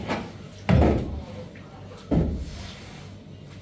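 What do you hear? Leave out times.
Household knocks and bumps while a kitchen is being cleaned, about eight in all.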